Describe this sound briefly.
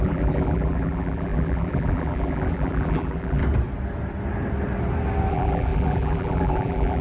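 JR East 211 series electric multiple unit (field-added excitation control) running, heard inside the passenger car: a steady loud rumble of wheels on rail with a constant low hum.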